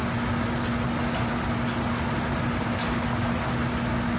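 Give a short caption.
Standing ICE 1 high-speed train power car running its ventilation blowers: a steady rushing noise with a constant low hum.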